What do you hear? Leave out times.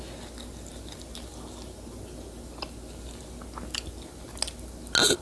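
A person chewing a piece of sushi quietly, with faint scattered mouth clicks.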